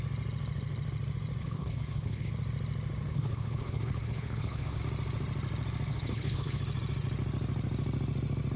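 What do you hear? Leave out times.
KTM 1290 Super Duke R's V-twin engine idling steadily through a full Akrapovic titanium exhaust system.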